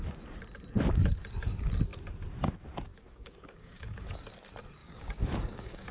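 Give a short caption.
Clothing rubbing and brushing against a body-worn action camera's microphone in irregular rustles and thumps, over a thin steady high whine.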